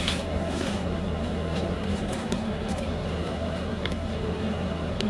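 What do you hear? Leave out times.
Diesel engine of a John Deere compact track loader. Its pitch shifts as the machine moves in.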